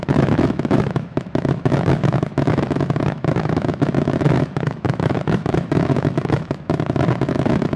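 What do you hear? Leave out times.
Aerial fireworks display: a rapid, near-continuous barrage of shell bursts and crackle.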